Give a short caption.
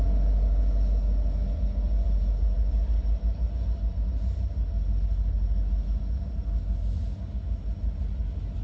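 Norfolk Southern freight train rolling past: a steady low rumble from the diesel locomotives and freight cars on the rails.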